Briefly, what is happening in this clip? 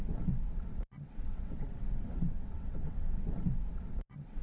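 Rain on a car heard from inside the cabin.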